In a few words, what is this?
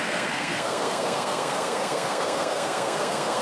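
stream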